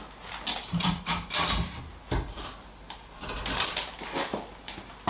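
Wooden boards being handled and lifted off a stone wall: an irregular run of wooden knocks and scrapes, with the two loudest knocks close together near the end.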